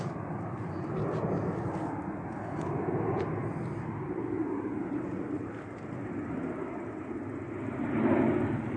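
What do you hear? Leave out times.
Jet airliner flying overhead.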